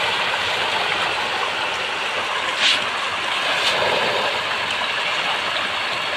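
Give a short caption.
A crowd of fish churning and splashing at the surface of a pond as they take floating feed: a steady watery rushing with sharper splashes now and then.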